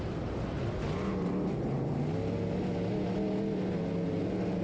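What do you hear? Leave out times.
Dirt-track hot mod race car's engine heard from inside its cockpit at racing speed.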